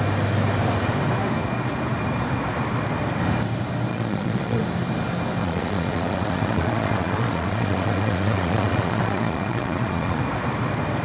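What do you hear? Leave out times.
City street traffic noise: a steady low engine rumble of vehicles.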